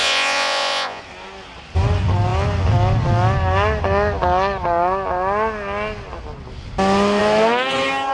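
Polaris Dragon snowmobile's two-stroke engine revving as the sled spins in the snow. The pitch climbs sharply at the start, warbles up and down about twice a second through the middle, then climbs again near the end. The uneven, surging note is what a listener calls brap noises and takes for the sled sounding broken.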